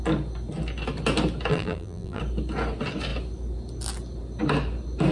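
Irregular small clicks and taps of screws and a screwdriver against a chainsaw carburetor body as its cover screws are fitted back in, with one sharper knock near the end.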